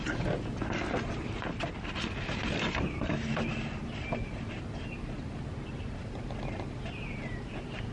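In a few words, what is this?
handling noise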